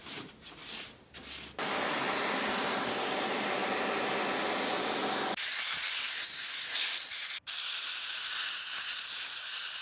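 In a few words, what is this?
air blow gun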